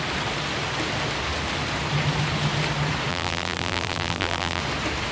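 Steady rain falling, an even hiss of drops.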